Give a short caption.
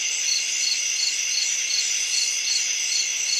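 Summer night chorus of crickets.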